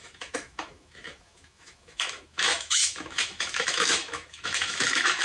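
Crinkling and crackling of an MRE candy pouch being worked open by hand: irregular sharp crackles, sparse at first, then denser and louder after a short lull about halfway through.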